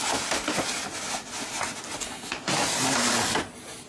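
Toy packaging being opened by hand: a clear plastic blister tray and cardboard box crackling and rustling, with scattered sharp clicks. There is a louder burst of rustling about three seconds in.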